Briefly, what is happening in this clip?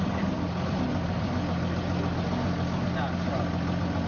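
Vintage bus engine running steadily.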